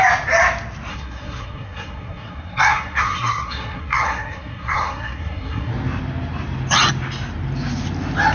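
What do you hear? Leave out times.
American bully dogs play-fighting, giving quick runs of short yipping barks in several bouts.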